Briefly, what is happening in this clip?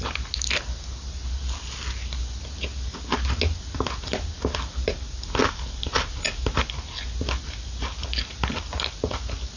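Close-miked biting and chewing of a chocolate-coated mini chocolate muffin cupcake: an irregular run of crisp crunches and sharp clicks from the hard chocolate shell.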